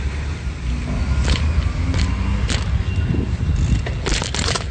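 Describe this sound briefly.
Bicycle being ridden with the camera mounted on it: a steady low rumble of the ride, broken by frequent sharp rattling clicks and knocks as the bike jolts.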